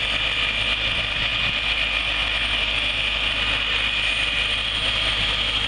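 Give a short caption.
MBB Bo 105 air ambulance helicopter running on the ground at idle: its twin turbine engines give a steady high whine over a constant rush of engine and rotor noise.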